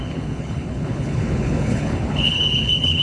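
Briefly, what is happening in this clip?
Busy city street: a steady low rumble of traffic.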